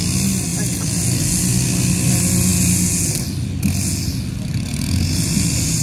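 Outdoor background: the steady low drone of a distant motor under a constant hiss, easing off about halfway through, with a faint tick or two.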